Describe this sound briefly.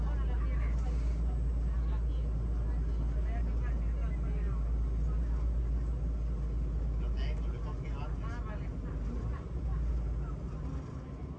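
Cabin noise of an Embraer 190 regional jet on final approach and landing.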